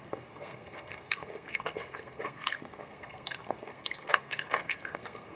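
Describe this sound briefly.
A person chewing and biting into food: irregular sharp crunches of raw onion rings and chewing of puri with mutton curry, on and off throughout.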